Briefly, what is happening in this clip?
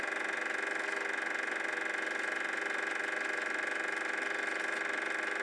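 Super 8 film projector running with a steady mechanical whir and a high whine.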